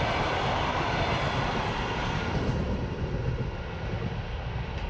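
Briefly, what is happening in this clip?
Passenger coaches of a long-distance train running past close by, a loud rush of wheels on rail.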